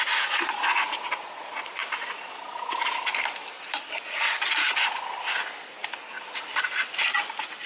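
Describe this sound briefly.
Bamboo poles scraping, creaking and knocking in irregular bursts, with sharp clicks, as a bamboo crosspiece is lashed to an upright pole with cord.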